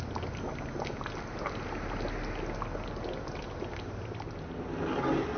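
Thick tomato-and-coconut-milk caldereta sauce simmering in a pan, with small bubbles popping at irregular moments over a low steady hum. It gets briefly louder about four and a half seconds in.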